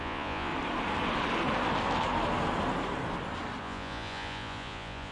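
A car passing on a wet road: tyre hiss swells to a peak about one and a half seconds in, then slowly fades.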